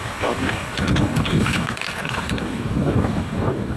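Wind buffeting an outdoor microphone, with low indistinct voices and a quick run of sharp clicks in the middle.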